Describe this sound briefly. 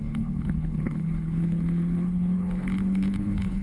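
Car engine heard from inside the cabin on an autocross run, its pitch rising and falling again and again as the car accelerates and slows through the course.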